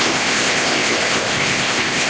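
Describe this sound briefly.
Very heavy rain falling on paving, a wall and garden leaves: a loud, steady, dense hiss that holds even throughout.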